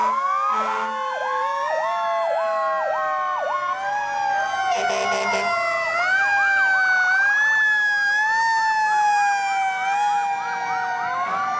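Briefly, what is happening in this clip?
Several fire truck sirens sounding at once as the trucks pass, their rising and falling tones overlapping.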